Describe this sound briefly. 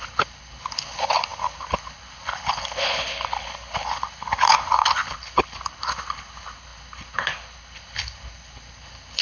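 Slime being handled: sticky crackling and squishing as a white cotton-mud slime is pulled apart and pressed into a bin of mixed slimes, and a clear green jelly slime is squeezed.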